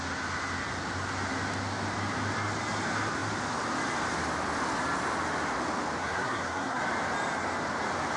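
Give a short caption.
Steady road traffic noise.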